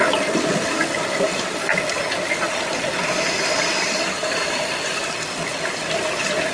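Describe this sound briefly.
A scuba diver breathing through a regulator, heard underwater.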